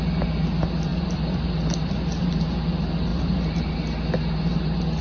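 A small dog gnawing a chew stick: a few faint, sparse clicks over a steady low hum. A brief rising sound comes just before the end.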